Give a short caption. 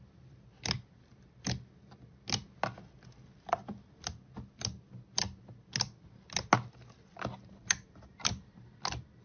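Hands squeezing and pressing slime, making wet squishing sounds with crackling and popping clicks.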